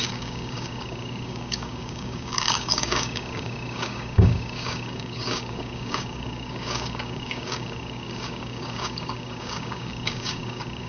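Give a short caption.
Close-up chewing of crunchy lettuce salad: faint crisp crunches scattered throughout.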